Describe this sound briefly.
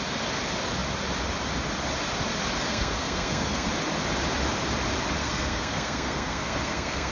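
Sea surf breaking over rocky reefs and washing against a harbour wall: a continuous, even roar of waves, with wind buffeting the microphone as a low rumble that comes and goes.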